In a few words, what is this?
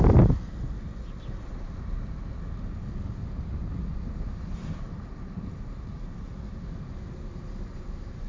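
car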